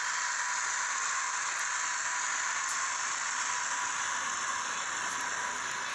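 Model ÖBB class 2095 narrow-gauge diesel locomotive running along the layout track: a steady rushing hiss with a thin constant whine, slowly fading as the train moves away.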